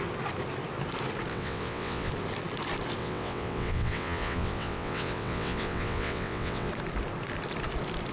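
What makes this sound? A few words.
plastic bag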